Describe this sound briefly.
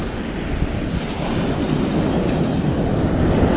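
Atlantic surf breaking and washing up a sandy beach, the rush of foam swelling and fading in three long surges.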